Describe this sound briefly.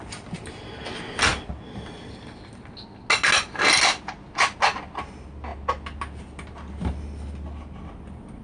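Metal tools and parts of a small hand-held router clinking and knocking as they are handled and set down on a workbench, while the router is being taken apart to replace its gear. The sound is a string of separate sharp clicks.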